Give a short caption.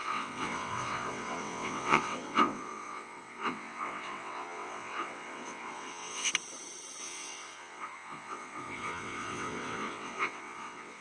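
Scuba regulator breathing heard underwater.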